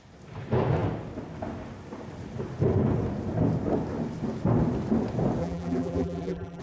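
Thunderstorm: steady rain with three claps of thunder, about a second in, near three seconds and near five seconds.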